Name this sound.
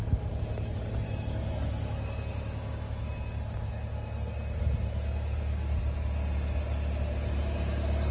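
truck engine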